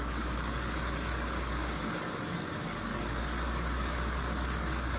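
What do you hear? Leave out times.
Shop vacuum running steadily, its hose sucking air through a Lego four-cylinder rotary-valve vacuum engine to drive it, with a low rumble that comes and goes several times.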